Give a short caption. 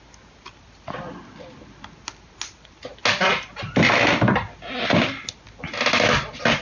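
Hands handling a bare plastic tablet: scattered light clicks and several short scraping rubs.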